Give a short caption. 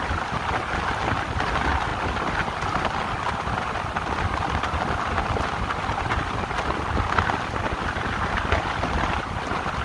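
Steady rush of wind and tyre noise from riding an electric motorcycle at speed, with no engine note.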